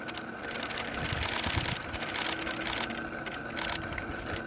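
Camera shutters firing, in rapid bursts from about a half to three seconds in and as single clicks before and after. Low wind rumble on the microphone now and then.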